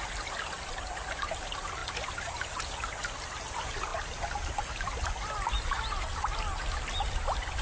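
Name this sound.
water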